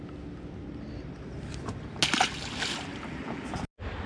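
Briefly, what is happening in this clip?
Wind buffeting the microphone outdoors.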